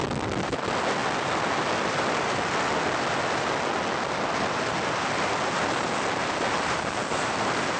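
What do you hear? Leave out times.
Steady rush of wind over the microphone at downhill speed, mixed with the roar of wheels rolling on asphalt.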